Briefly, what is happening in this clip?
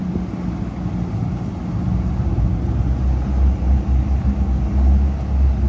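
Personal-watercraft engine of a jet-ski-based amphibious side-by-side, idling with a low, uneven pulse as it backs off the trailer and idles out.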